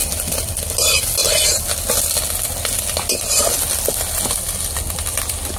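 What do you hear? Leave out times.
Small fried fish sizzling in hot oil in a metal wok, with a metal spatula scraping and clinking against the wok as the fish are stirred and lifted out.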